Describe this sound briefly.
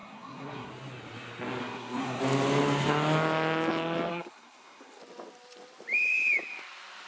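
Renault Clio Sport rally car's four-cylinder engine revving hard and climbing through the gears as it accelerates on a loose-surfaced road.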